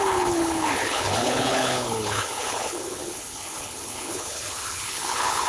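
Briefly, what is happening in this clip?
Steady hiss of a thin water jet spraying and splashing over mud-covered plastic toy vehicles, rinsing the mud off.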